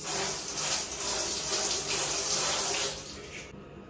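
Bathroom sink tap running for about three and a half seconds, then turned off.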